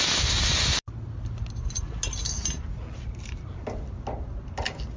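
Pressurised gas hissing steadily out of a condenser coil's copper line as its pressure is let off, cut off abruptly about a second in. Then a few light metallic clicks and clinks of hand tools working on the copper tubing.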